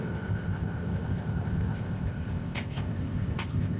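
A steady low kitchen rumble, with a serving spoon clacking twice against an enamel plate of chopped shallots and coriander a little under three seconds in.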